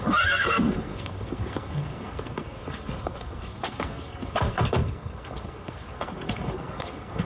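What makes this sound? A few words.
horse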